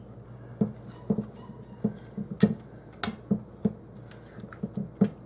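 A spatula stirring a thick cream-of-chicken-soup sauce in a stainless steel mixing bowl, knocking and scraping against the bowl's sides about twice a second, starting about a second in. A faint steady low hum runs underneath.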